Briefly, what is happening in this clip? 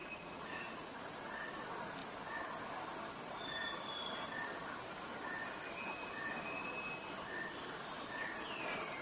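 Rainforest insects keep up a steady, high-pitched drone.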